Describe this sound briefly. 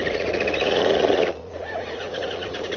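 The 35-turn brushed electric motor and gear drivetrain of a 1/10-scale RC crawler whining, rising and falling in pitch with the throttle, over a steady thin high tone.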